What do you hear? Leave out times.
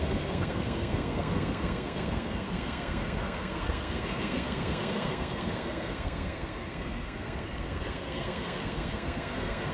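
Surf breaking on a sandy beach: a steady rushing noise with a strong low rumble.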